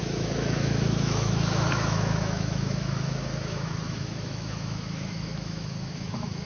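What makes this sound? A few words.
vehicle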